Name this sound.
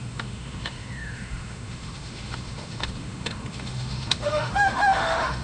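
rooster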